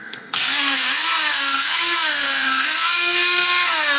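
Corded oscillating multi-tool with a triangular sanding pad, switching on about half a second in and running with a steady high whine whose pitch dips and rises as the pad is pressed against the countertop. It is sanding the old sealant residue off the edge of the sink opening.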